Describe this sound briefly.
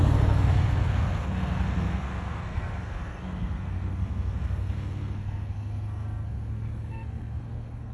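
Snow plow truck's engine running with a steady low hum, under wind rumble on the microphone.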